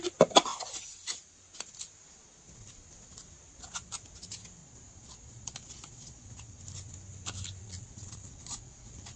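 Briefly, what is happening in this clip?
Hands handling small plastic containers and decorations.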